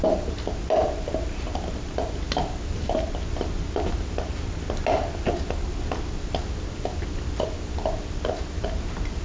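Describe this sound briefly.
A dog chewing and gnawing on a golf ball held between its paws: irregular small clicks and taps of teeth on the hard ball, with a few sharper, louder clicks.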